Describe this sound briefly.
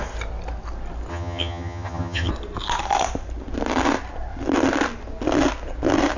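Close chewing of crispy pork crackling.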